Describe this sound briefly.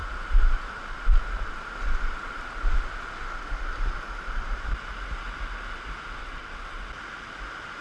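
Steady rush of a shallow mountain river running over rocky rapids.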